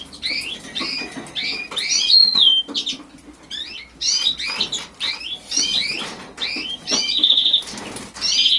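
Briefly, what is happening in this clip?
Eurasian skylark singing: a long, near-continuous outpouring of rapid, high warbling and trilled notes, broken by brief pauses.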